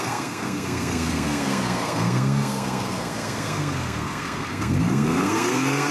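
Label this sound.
SUV engine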